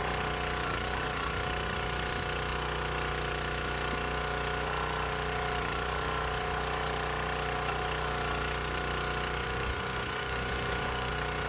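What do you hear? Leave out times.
Small gas engine of a Countyline 25-ton log splitter running steadily, driving the splitter's hydraulic pump, with a few brief knocks over it.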